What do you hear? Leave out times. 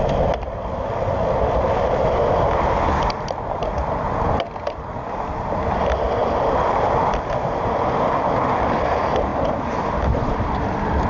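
Wind rushing over the microphone of a handlebar-mounted camera on a moving bicycle, over a steady rumble from the tyres rolling on pavement and cars passing on the road alongside.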